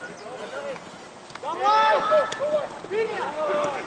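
Players' voices shouting calls across a soccer field: a quiet first second, then a burst of raised shouts about two seconds in that trail off near the end.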